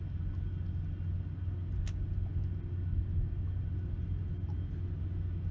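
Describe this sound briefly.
Steady low rumble of heavy diesel machinery on the large vessels moored close by.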